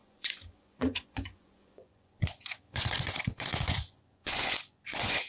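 Hands pressing and handling slime and a plastic tray of slime-filled cells: sharp crackling clicks and pops in short bursts, with longer dense crackling runs in the second half.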